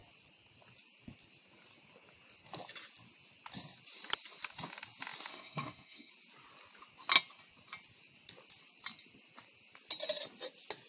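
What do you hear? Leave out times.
Small crackles from a campfire, with metal clinks and knocks as the lid of a billy on the cooking grate is handled.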